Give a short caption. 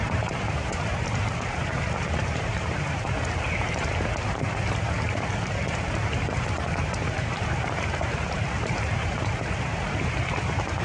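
Steady rain falling on tree foliage: a constant hiss of rain with many sharp, irregular ticks of drops striking the leaves close by.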